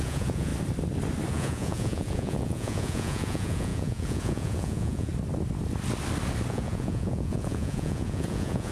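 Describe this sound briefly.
Strong wind buffeting the microphone over the wash of a choppy sea, loud and steady throughout.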